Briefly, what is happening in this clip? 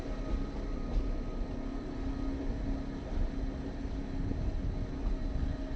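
Electric mountain train running downhill: a steady low rumble of the carriage on the track.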